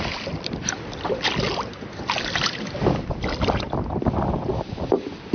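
A small hooked fish splashing and thrashing at the surface beside a fiberglass skiff, then irregular knocks and rattles as it is lifted aboard by hand, with one sharp knock about five seconds in.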